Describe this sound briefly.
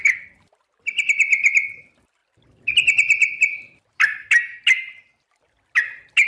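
Yellow-vented bulbul (trucuk) singing.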